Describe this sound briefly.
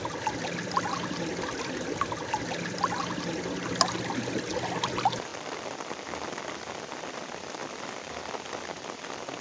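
Shallow stream water running and trickling, with small splashes as a hand dips a clear fish tank into the water to release the fish.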